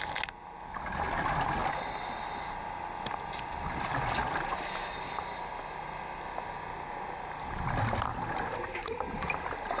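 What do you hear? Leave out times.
Diver breathing in a surface-supplied Kirby Morgan dive helmet underwater.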